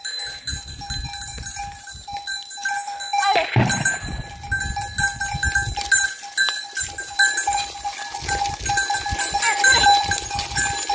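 Herd of goats on the move: the bells the goats wear ring and clank over and over, over the scuffing of many hooves on stony ground. A single sharp knock sounds about four seconds in.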